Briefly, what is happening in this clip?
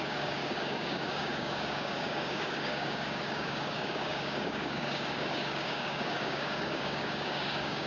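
A boat's engine running steadily under way, its low hum beneath a loud, constant rush of churning water from the wake.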